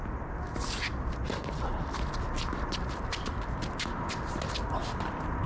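Tennis rally: a loud racket strike on the ball about one and a half seconds in and a softer one about three seconds later, with tennis shoes scuffing and shuffling on the court between them.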